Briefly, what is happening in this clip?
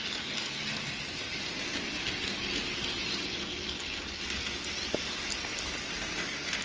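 Bachmann HO-scale John Bull model train running on its track: a steady whirring hiss from the small electric motor and the wheels on the rails.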